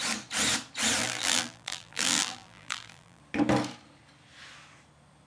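Cordless drill run in several short bursts, reaming out a hole in a clamped joint piece to a larger size.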